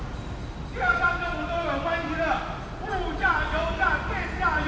Zhongshan S. Rd., Taipei City - Protests
Labor protest, Sony PCM D50 + Soundman OKM II
中正區 (Zhongzheng), 台北市 (Taipei City), 中華民國, 1 May 2012